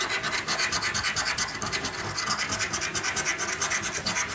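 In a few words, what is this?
scratchcard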